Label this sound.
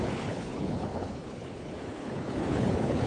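rushing noise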